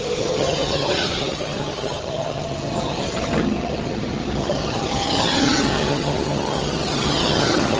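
Electric commuter train pulling away, its traction motor whine rising steadily in pitch as it gathers speed, with a single sharp click about three and a half seconds in.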